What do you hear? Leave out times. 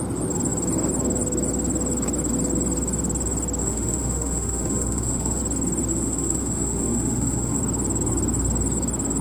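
Insects trilling: a continuous high buzz with a fast pulse in it. Underneath, a faint steady low tone fades in and out.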